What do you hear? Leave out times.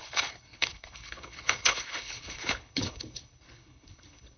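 Paper banknotes and cash envelopes rustling and crinkling as bills are handled and sorted, in a string of irregular short rustles.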